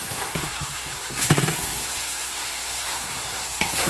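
Sautéed vegetables and Malabar spinach sizzling in a pan while a spatula stirs them, with a few knocks and scrapes of the spatula against the pan, the loudest about one and a half seconds in.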